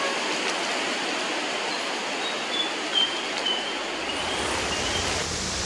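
Steady rushing outdoor noise, with a faint run of short, high bird whistles in the middle. A low drone fades in near the end.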